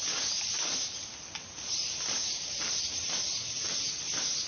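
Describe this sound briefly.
Hobby servos of a 3D-printed hexapod robot whirring as it walks, with a fast run of ticks from its plastic feet and joints on concrete.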